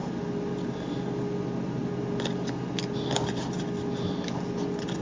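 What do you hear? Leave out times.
Pokémon trading cards being handled and flipped through one by one, sliding and rubbing against each other with scattered small clicks and scrapes, over a steady faint hum.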